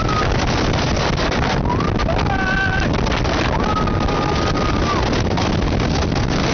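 Loud rush of wind over a phone microphone and the rumble of a wooden roller coaster train running at speed, with riders screaming three times over it, the longest about halfway through.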